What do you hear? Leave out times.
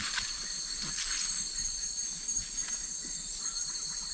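Night insects, likely crickets, keep up a steady high chorus of several level tones.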